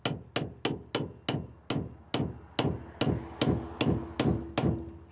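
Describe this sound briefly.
Hammer striking a stacked pair of 3/4-inch-drive deep sockets, driving a Speedi-Sleeve repair sleeve down a distributor shaft.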